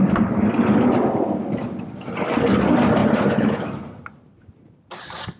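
Sliding lecture-hall blackboard panels rumbling along their runners as they are pulled up and down, in two long pushes over about four seconds, followed by a brief scrape near the end.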